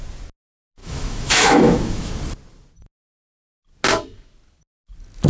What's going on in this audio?
Sound effects > Human sounds and actions
messy stabber 1
Some supposedly great prompts confuse the program. • Audacity → View → Toolbars → Device Toolbar • select the Audio Host (Windows WASAPI) • choose the correct recording device (Loopback Option) For example, you might see: "Speakers (Realtek High Definition Audio) (loopback)" I increased the volume of each sample separately. I deleted the silent gaps. I increased the volume of the pre-attack and after-decay regions because important events happen there most of the times (not always). • phase difference: introduce 25 ms delay or lead to one channel
stab, homicide, stabber, flesh, massacre, penetration